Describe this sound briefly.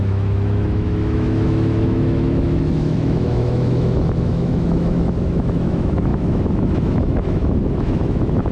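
Outboard motor driving a small boat under way.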